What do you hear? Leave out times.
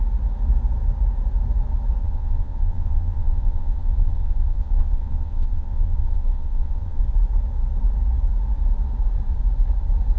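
Steady low road and engine rumble of a car driving at speed, heard from inside the cabin, with a few faint ticks.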